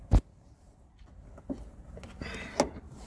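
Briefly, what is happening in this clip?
Handling noise inside a small car: scattered clicks, taps and rustles as a handheld camera is moved about.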